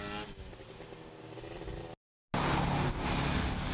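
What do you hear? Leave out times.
Engines of sport vehicles passing through a corner, revving with pitch that rises and falls, in four short clips separated by brief silent cuts.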